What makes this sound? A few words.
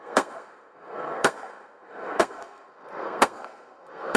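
rifle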